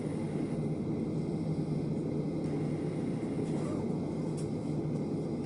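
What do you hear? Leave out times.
Cabin noise inside a Boeing 737-800 taxiing after landing: a steady low rumble with a held hum from its CFM56-7B engines at idle, with no change in level.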